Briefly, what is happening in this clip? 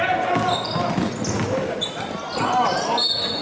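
Live sound of a basketball game in a gym: a ball bouncing repeatedly on the hardwood court, with voices of players and spectators throughout.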